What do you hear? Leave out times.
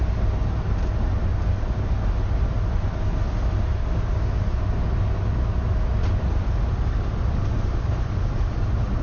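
Steady in-cabin noise of a Toyota Land Cruiser driving on a wet road: low engine and road rumble under the hiss of tyres on wet tarmac, with a few faint swishes of the windscreen wipers.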